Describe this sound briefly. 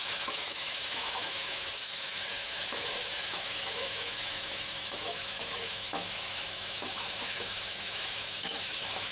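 Raw chicken pieces sizzling in hot oil with browned onions in a metal wok, with a steady frying hiss. A metal slotted spatula scrapes and clicks against the pan now and then as the chicken is stirred.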